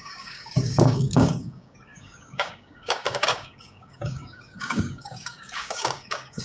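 Irregular clicks, taps and scrapes from handling a small rotary potentiometer against an amplifier circuit board and its plastic case, the sharpest knock about a second in.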